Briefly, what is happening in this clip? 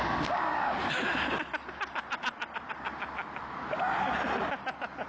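A vehicle passing on the road.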